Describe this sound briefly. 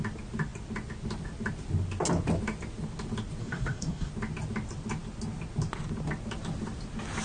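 Small clicks, taps and scrapes of hand tools and wires being worked at a well pressure switch's terminals, with a few louder metal clatters.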